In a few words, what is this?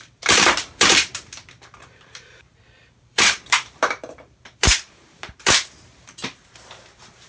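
airsoft pistol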